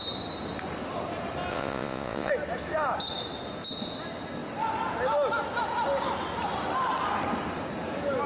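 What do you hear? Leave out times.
Spectators and coaches shouting in an arena during a wrestling bout.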